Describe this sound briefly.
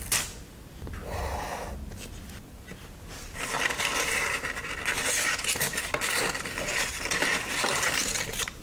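Close-miked ASMR sticker-journaling sounds: paper and sticker sheets being handled, rustling and scraping, with scattered sharp taps and clicks.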